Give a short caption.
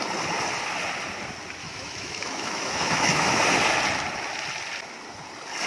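Small waves breaking and washing up over a shingle beach of wet, rounded pebbles.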